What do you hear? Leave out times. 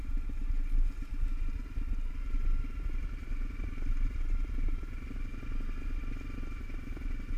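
Honda CRF250L's single-cylinder four-stroke engine running steadily as the dual-sport bike rides along a dirt trail.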